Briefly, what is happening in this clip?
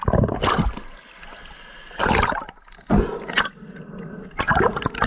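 Muffled underwater sounds heard through a camera housing: a run of sharp knocks and clatters from the speargun.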